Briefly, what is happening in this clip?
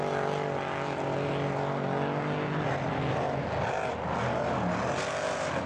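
Supercharged engines of displacement-class race boats running flat out as the boats pass, the engine note rising and falling with each pass.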